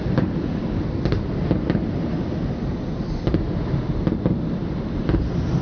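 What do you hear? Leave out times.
Aerial fireworks going off in a continuous barrage: frequent sharp bangs over a constant low rumble of overlapping bursts.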